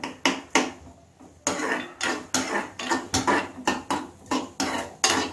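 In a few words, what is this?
spoon and pan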